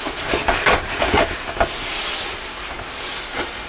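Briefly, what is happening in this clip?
Cardboard model-kit box handled by gloved hands on a cutting mat.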